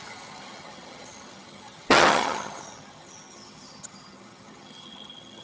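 A single loud bang about one and a half seconds in, fading out over about half a second, with small birds chirping at intervals.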